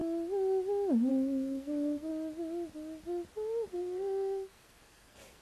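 A young woman humming a tune with her mouth closed, in held notes that step up and down, with a sharp downward slide about a second in; the humming stops about three-quarters of the way through.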